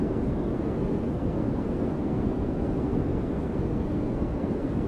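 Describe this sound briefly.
Loud, steady low rumble of even noise, with no tone, rhythm or change in it.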